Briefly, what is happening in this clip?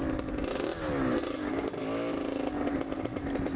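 Kawasaki KX80 two-stroke dirt bike engine under way, its pitch climbing and falling back again and again as the throttle is opened and closed.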